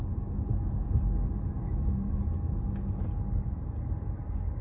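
A car driving on a smooth road, heard from inside the cabin: a steady low rumble of tyres and engine.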